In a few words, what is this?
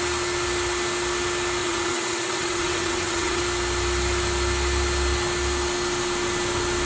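power tool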